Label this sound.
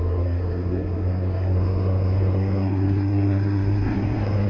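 garbage truck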